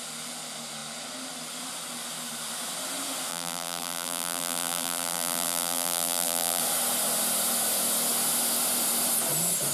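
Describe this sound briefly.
Turbocharged engine of a John Deere pulling tractor, holding a steady note.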